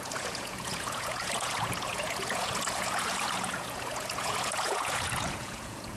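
Water lapping and splashing in small waves, with a steady trickling crackle and a louder splash about five seconds in.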